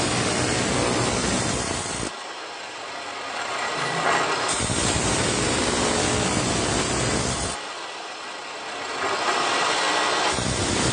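A high-speed power tool running and cutting, loud and noisy, in several stretches that change abruptly every few seconds.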